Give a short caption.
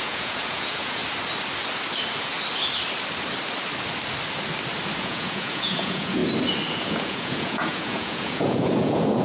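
Steady rain falling on the forest canopy.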